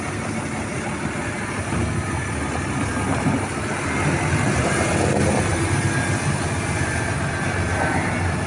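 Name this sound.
truck engine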